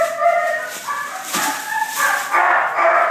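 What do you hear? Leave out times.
High-pitched animal cries, many short calls overlapping without a break.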